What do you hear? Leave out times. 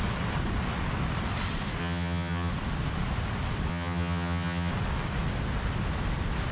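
Steady roar of heavy rain and wind from a severe tropical storm, with a deep rumble underneath.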